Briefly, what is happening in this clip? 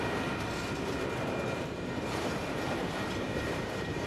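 Freight train of autorack cars rolling steadily past, a continuous rumble with the clickety-clack of steel wheels over the rail joints, and steady high-pitched tones running underneath.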